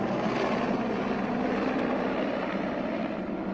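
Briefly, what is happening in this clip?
Helicopter rotor and engine sounding overhead as the helicopter flies away, fading steadily.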